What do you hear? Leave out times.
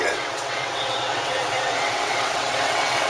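Tater tots deep-frying in a pot of hot peanut oil: a steady sizzling hiss that grows gradually louder.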